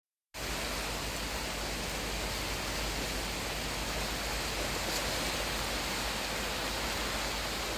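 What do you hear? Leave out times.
A flood-swollen river rushing in a steady roar of water, brown and high from storm rain.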